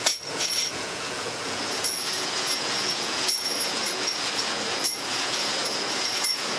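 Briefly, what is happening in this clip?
Steady workshop noise with the clinking of brass tractor pins being handled in sacks, broken by several very brief dropouts.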